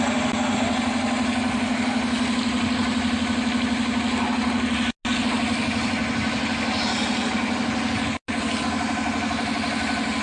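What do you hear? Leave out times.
Pressure washer running steadily, its pump motor humming under the hiss of the water jet spraying onto a dismantled engine block and head during cleaning.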